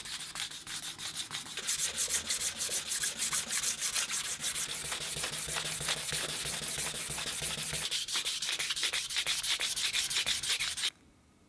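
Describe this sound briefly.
Fine P2000 wet sandpaper rubbed fast back and forth by hand over a primed metal drill body: wet-sanding the primer coat smooth.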